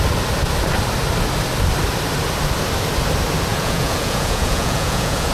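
Steady rush of a wide, low waterfall spilling over a rock ledge into a river pool, with an uneven low rumble underneath.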